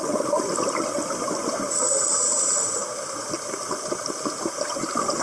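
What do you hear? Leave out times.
Underwater sound of a scuba diver's regulator breathing.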